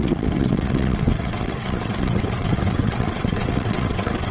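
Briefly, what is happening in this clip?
Small outboard motor idling, a steady low rumble.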